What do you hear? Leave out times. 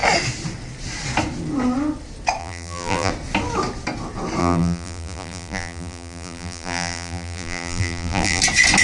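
Metal baby gate clinking and rattling as a baby grips and shakes its bars, with the baby's babbling between the clinks.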